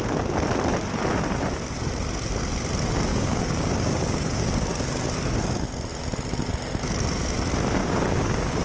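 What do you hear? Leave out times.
Ultralight powered parachute's engine and pusher propeller running steadily in flight, mixed with wind rushing over the microphone.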